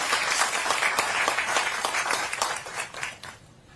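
Audience applauding, the clapping dying away about three and a half seconds in.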